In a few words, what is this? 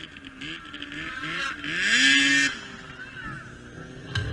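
snowmobile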